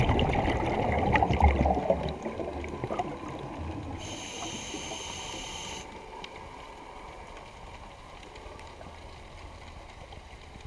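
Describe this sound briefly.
Scuba diver's breathing heard underwater.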